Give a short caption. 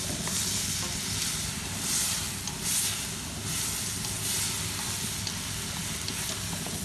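Chopped wild bird meat sizzling in a steel wok as it is stir-fried, with a steady hiss and scattered scrapes and knocks of the stirring against the pan.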